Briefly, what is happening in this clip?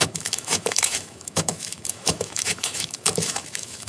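Hands squeezing, stretching and pressing fluffy slime.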